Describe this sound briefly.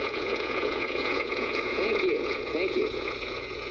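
Audience applauding steadily.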